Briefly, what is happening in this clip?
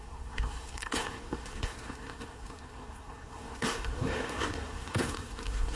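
Ice axe picks and crampon points striking into waterfall ice as a climber ascends.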